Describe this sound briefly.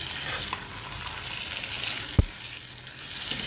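Chicken, bell peppers and shredded cabbage sizzling in a wok while being stirred and tossed with a silicone spatula.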